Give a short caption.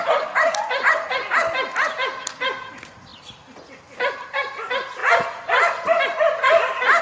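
Herding dog barking and yipping in quick, repeated runs while working a cow.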